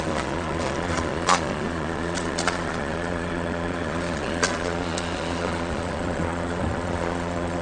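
BMW M2's N55 straight-six idling steadily, a low even hum, with a few light clicks.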